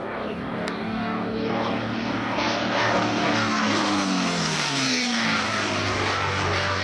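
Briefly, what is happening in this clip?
A propeller aircraft's engine passing by.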